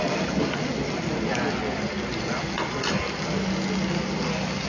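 Slices of young beef sizzling on a tabletop grill plate, with background chatter; two sharp clicks about three seconds in.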